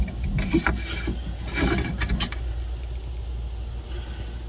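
Carrot sticks gathered by hand off a wooden cutting board and dropped into a crock pot: two clusters of light knocks and clatters, about a second in and about two seconds in, over a steady low hum.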